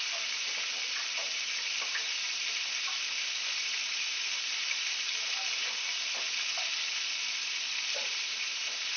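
Butter melting in hot vegetable shortening in a pan: a steady frying sizzle, with a few faint knocks.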